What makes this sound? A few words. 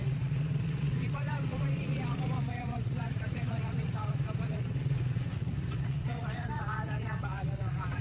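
motorcycle engine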